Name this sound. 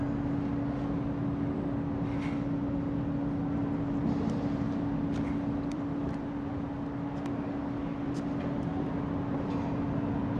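traffic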